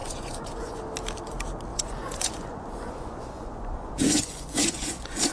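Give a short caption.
Hands handling a whole tandoor-roasted lamb on a wooden board: many small crackles and clicks of crisp skin and meat being pulled.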